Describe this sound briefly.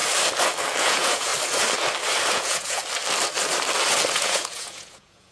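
Paper packaging being handled and unwrapped, in two long stretches of rustling and crinkling with a few soft thumps in between.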